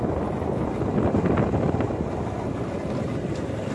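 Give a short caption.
Wind rushing over the microphone with a vehicle running underneath, slowly easing off.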